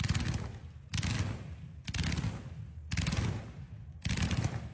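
Multi-shot aerial fireworks (sky shots) firing in volleys: a burst of rapid crackling bangs about once a second, each dying away before the next.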